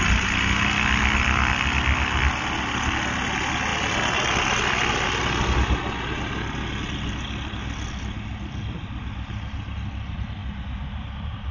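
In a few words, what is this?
ultralight aircraft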